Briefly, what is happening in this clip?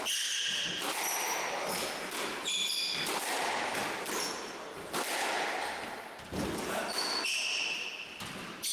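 Squash rally.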